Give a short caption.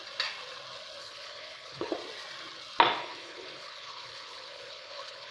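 Chopped onion and garlic frying gently in oil in a clay tagine pot: a faint, steady sizzle, with a few short clicks.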